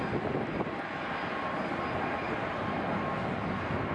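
Boeing 777-300ER's twin GE90-115B turbofan engines at takeoff thrust as the jet climbs out: a loud, steady rushing noise with a faint high whine, growing a little louder near the end as the aircraft comes closer.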